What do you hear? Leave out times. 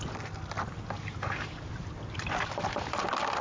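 Shallow canal water sloshing and splashing as a drag net is worked through it, with scattered small knocks.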